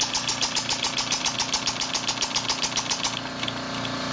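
Two-stroke generator engine converted to run on compressed air through a solenoid inlet valve, chuffing in even puffs about five a second, then stopping about three seconds in. It will not keep running without its auxiliary exhaust. A low steady hum carries on after it stops.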